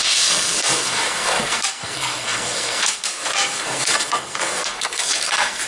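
Pencil and school supplies being handled on a wooden school desk: an uneven run of short clicks, scrapes and rubbing sounds.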